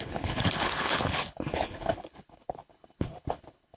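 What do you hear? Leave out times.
A glued-on shoe sole being pulled away from the boot's upper by hand: the old glue crackles and tears as it gives.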